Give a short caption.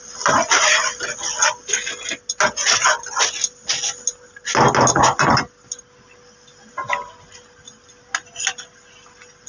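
A spatula stirring and scraping through a thin mustard gravy in a frying pan, with scattered clicks and knocks against the pan.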